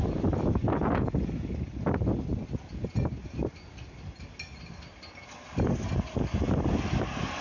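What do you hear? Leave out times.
Strong wind buffeting the phone's microphone, a heavy rumbling rush mixed with passing car traffic.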